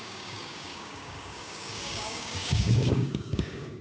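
Steady hiss of an open microphone line. About three seconds in, a brief low rumble of bumps breaks through it.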